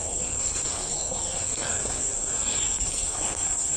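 Steady high-pitched drone of insects, with a few soft footsteps on bare dirt.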